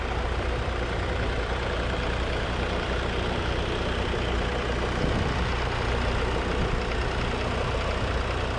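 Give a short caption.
1960 Massey Ferguson 35's 2.5-litre three-cylinder diesel engine running steadily as the tractor pulls a two-furrow mounted plough through the soil.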